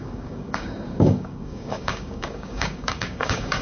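Sharp, irregular clicks and taps of a pocket-knife point pricking air bubbles in a diamond-painting canvas under its plastic cover film, with one heavier knock about a second in and quicker clicks in the second half.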